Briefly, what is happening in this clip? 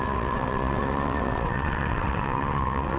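Dirt late model race car's engine heard from onboard at race pace, loud and continuous.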